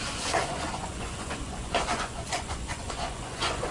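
A few soft clicks and light rustles, about a second apart, of craft-supply packaging being handled and opened.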